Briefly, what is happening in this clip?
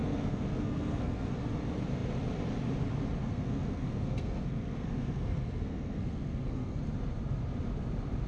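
Nissan GT-R's twin-turbo V6 heard from inside the cabin under hard acceleration.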